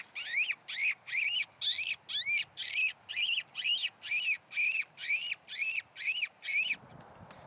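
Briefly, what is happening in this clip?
Hand-squeaking fox call.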